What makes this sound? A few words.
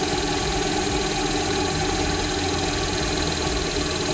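lathe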